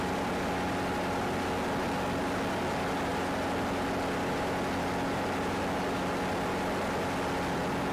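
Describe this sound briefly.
Engine of an ultralight aircraft running steadily at low power on the ground.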